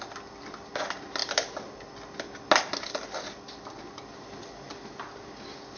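Short scrapes and clicks of a teaspoon scooping powdered chicken stock and tipping it into a pot of water, a handful of them in the first half, the loudest nearly three seconds in.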